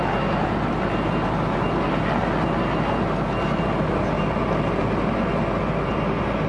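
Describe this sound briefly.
Fire engine's engine running steadily, a continuous low rumble with a faint high tone pulsing on and off.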